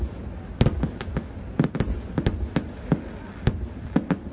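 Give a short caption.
Temple festival fireworks (vedikettu).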